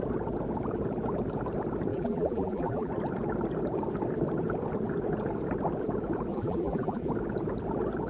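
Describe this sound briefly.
Aquarium ambience heard from inside the tank: a steady, muffled bubbling hiss of water and air.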